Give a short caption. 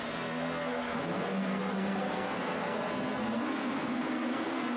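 Pro Stock pulling tractor's turbocharged diesel engine running hard under load as it drags the weight sled, its pitch rising and falling.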